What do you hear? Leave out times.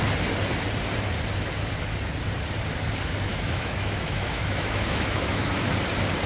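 Steady wash of calm sea against shoreline rocks, with wind rumbling on the microphone.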